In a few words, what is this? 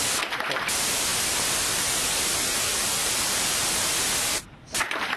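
static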